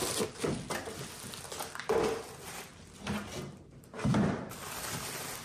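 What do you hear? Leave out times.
Clear plastic fridge organizer bins and their slotted drainer trays being unpacked and handled: repeated plastic clacks and knocks with rustling of the wrapping.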